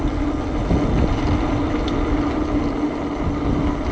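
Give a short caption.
Steady road noise of a moving ride, with a constant hum throughout.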